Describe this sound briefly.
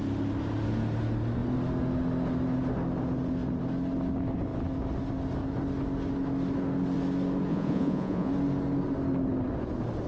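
Sea-Doo RXP 300 personal watercraft running at speed over choppy water: the steady drone of its supercharged 1630 cc engine, its note dipping and climbing again a few times as the throttle changes, over the rush of water and wind on the microphone.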